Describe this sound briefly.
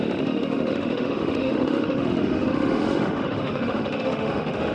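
Pit bike engine running loud and close.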